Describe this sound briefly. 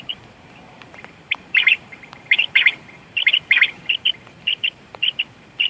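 A hunting dog's beeper collar sounding its point alarm.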